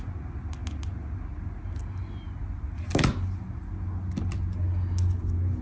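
Small clicks of jewellery pliers and metal jump rings being handled while a jump ring is closed through rubber O-rings, with one louder sharp clack about three seconds in, over a low steady hum.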